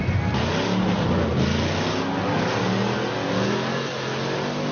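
Big-engined lifted mud truck revving hard, its pitch rising and falling again and again as it churns through deep mud, with a loud rushing hiss from about half a second in.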